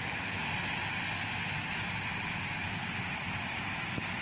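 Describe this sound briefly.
Bizon Z056 combine harvester's diesel engine and threshing machinery running steadily while cutting oats.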